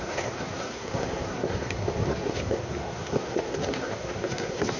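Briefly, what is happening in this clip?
Cube Stereo Hybrid 140 electric mountain bike rolling down a dirt singletrack: steady tyre and wind noise.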